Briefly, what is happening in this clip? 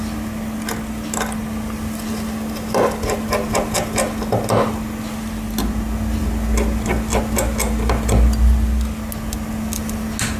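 Small, irregular clicks and taps of metal tweezers and fingers handling parts inside an iPhone 6, against its metal housing, board shields and connectors.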